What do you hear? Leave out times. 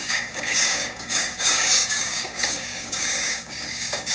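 Two men kissing: breathing, lip sounds and clothes rustling in repeated short surges, heard through a TV speaker.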